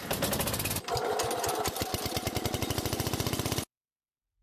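Tractor engine running with a rapid, even firing beat that shifts about a second in, then cuts off suddenly near the end.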